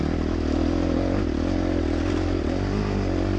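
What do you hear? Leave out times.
Husqvarna dirt bike engine running under throttle as it is ridden along a trail, its pitch rising and falling with the revs.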